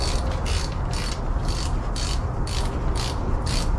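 Ratchet wrench clicking in a steady rhythm, about three to four clicks a second, as a bolt is turned on the power steering pump mounting.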